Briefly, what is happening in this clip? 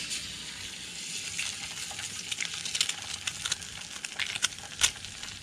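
Eggs frying in butter in a small aluminium pan on a propane camp stove, sizzling with a steady crackle of small pops.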